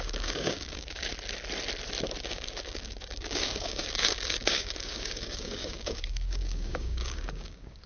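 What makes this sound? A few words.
plastic packaging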